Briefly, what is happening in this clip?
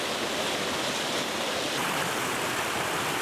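Shallow rocky stream rushing and splashing over boulders: a steady, loud rush of water whose tone shifts a few times.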